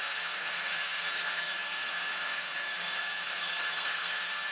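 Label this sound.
cordless drill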